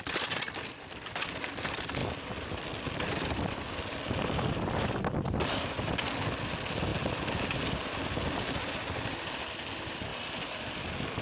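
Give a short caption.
Wind buffeting an action camera's microphone as a mountain bike rolls down dirt and gravel alleys, with the crunch of tyres on the loose surface and the bike rattling over bumps.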